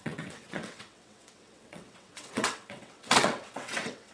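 Flaps of a large cardboard box being pulled open, the cardboard scraping and rustling against its plastic stretch wrap in several short bursts, the loudest about three and a half seconds in.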